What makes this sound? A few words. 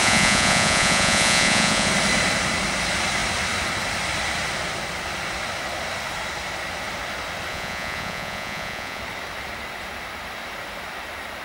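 jet engine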